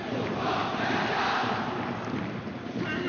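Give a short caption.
Football stadium crowd noise: a steady hum of voices from the stands.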